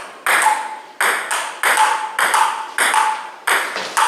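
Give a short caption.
Table tennis rally.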